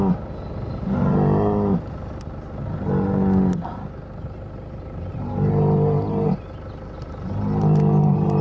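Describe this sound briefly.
Marchigiana bull bellowing over and over.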